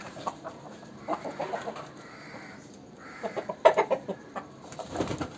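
Aseel roosters clucking in short clustered bursts, the loudest run a little past the middle.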